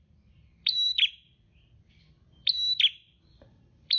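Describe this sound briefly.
Caged prenjak calling persistently.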